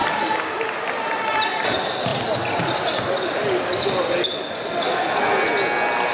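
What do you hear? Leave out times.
Live sound of an indoor basketball game: a basketball bouncing on the hardwood among the voices of players and spectators, echoing in a large gym.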